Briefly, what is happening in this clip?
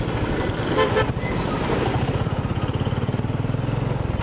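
Royal Enfield Bullet 350's single-cylinder engine running steadily under way, its exhaust beat coming as rapid even pulses.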